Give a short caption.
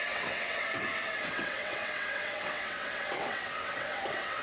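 Handheld electric mixer running steadily, its beaters whipping mashed potatoes in a stainless steel bowl.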